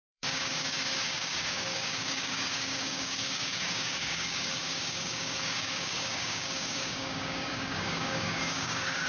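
A 1982 Mitsui-Seiki HR-7A CNC horizontal machining center running under power: a steady hum under a loud, even hiss. It starts suddenly about half a second in, after silence.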